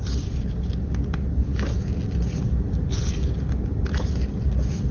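Glossy paper pages of a K-pop album photobook being turned by hand, a soft swish about every second.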